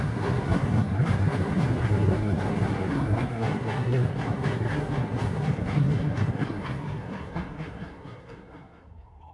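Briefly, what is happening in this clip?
Ol49 steam locomotive pulling away with a passenger train.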